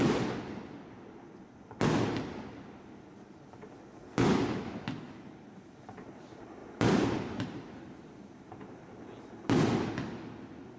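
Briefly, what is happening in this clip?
140-shot compound fireworks cake firing shot after shot.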